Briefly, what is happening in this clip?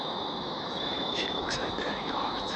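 Evening insect chorus of crickets, a steady high-pitched trill that runs on without a break.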